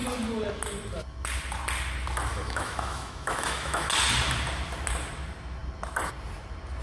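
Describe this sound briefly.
Table tennis ball clicking back and forth between bats and table in rally after rally.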